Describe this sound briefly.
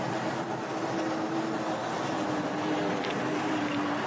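Tri-ang model train running on the track: a steady electric motor hum that wavers in pitch, with the rattle of wheels on the rails and a few sharp clicks.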